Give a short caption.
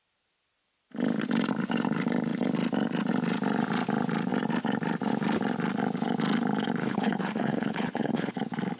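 Domestic cat purring steadily and quietly.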